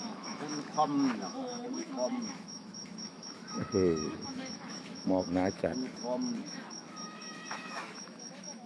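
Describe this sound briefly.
A light box truck drives past on the road.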